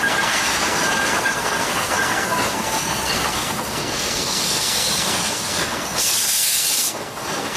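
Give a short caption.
Ruston Proctor steam excavator working.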